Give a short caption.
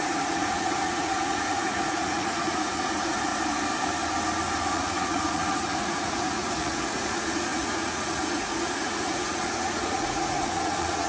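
Industrial machinery running steadily: a loud hiss with several held hums and whines, slowly growing louder.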